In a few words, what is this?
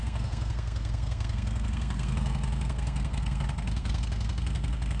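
motorcycle engine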